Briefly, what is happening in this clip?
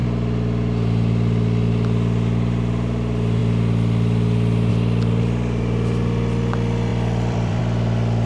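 Yanmar ViO17 mini excavator's three-cylinder diesel running steadily while it digs a trench.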